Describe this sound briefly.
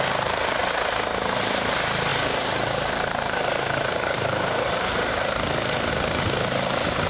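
Air ambulance helicopter with a shrouded fenestron tail rotor, held at a hover close by while balanced on a roadside guard rail. It gives a steady, unchanging rush of rotor and turbine noise with a faint high whine.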